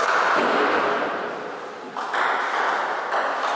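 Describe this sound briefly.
Table tennis rallies: the ball clicking off the rubber paddles and bouncing on a Cornilleau table in a quick back-and-forth.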